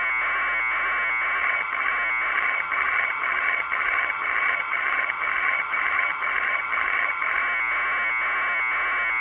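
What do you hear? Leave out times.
A steady, unchanging buzz with a fast, even pulse, held in a narrow mid-pitch band.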